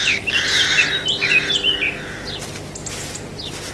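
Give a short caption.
Small songbirds chirping and calling.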